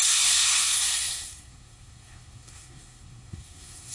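Pressurised gas hissing out of an oxy-acetylene torch tip as a torch valve is opened to bleed the regulators and hoses after the tank valves are shut. The hiss fades as the trapped pressure runs down and dies out about one and a half seconds in, leaving near silence.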